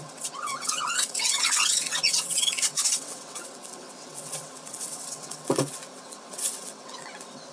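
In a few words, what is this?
bubble wrap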